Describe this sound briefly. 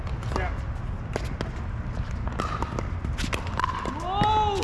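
Pickleball paddles striking the plastic ball during rallies: sharp pops at irregular intervals, with voices behind them.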